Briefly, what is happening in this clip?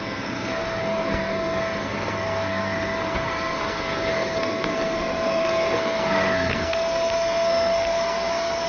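Bissell MultiClean upright vacuum running steadily with a constant motor whine as it is pushed back and forth over carpet and a rug. A few sharp clicks and crunches come through as it picks up debris.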